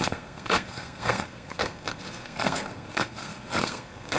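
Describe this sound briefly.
A deck of tarot cards being shuffled by hand.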